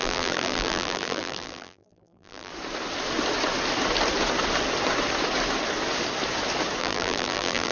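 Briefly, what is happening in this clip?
Steady rain sound, an even hiss of falling water, used as the masking track of a subliminal recording.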